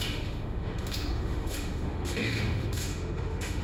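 Close-up eating sounds of people eating rice and curry with their hands: soft wet squelches of hand-mixed rice, chewing and lip smacks, coming as short separate clicks. A brief hum-like voice sound comes about two and a half seconds in.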